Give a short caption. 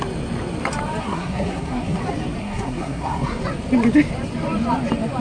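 Cabin noise of an Airbus A380 rolling out on the runway after landing: a steady low rumble of engines and wheels.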